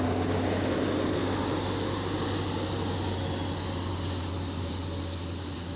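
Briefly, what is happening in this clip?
Diesel-electric multiple unit (DEMU) train pulling out, its diesel engine running with a steady low hum over the noise of the coaches rolling along the rails.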